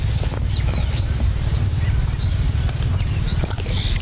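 Wind noise on the microphone, with several short bird chirps over it.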